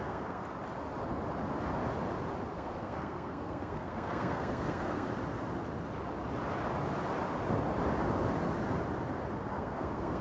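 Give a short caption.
Small waves breaking and washing up over a stony beach.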